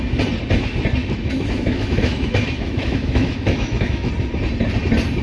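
A train passing close by, its wheels clattering over the rail joints in a run of repeated knocks.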